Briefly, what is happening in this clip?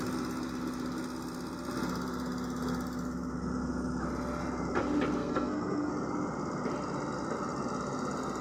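Caterpillar E120B hydraulic excavator's diesel engine running steadily while it digs.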